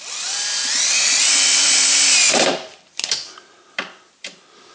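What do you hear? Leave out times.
Cordless drill-driver turning screws in a steel drawer runner.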